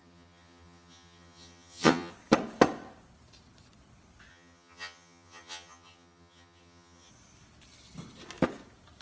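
Metal brake caliper bracket knocking against a wooden workbench: three sharp knocks in quick succession about one and a half seconds in, a few light metal clicks from the pad clips a few seconds later, and one more knock near the end.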